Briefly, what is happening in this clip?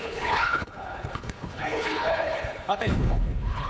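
Players shouting and calling out during an indoor basketball game, with several sharp thuds of the ball bouncing on the court.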